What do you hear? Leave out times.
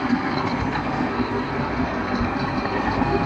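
Heavily loaded lorry's diesel engine running steadily under load as the truck crawls along a muddy, rutted track.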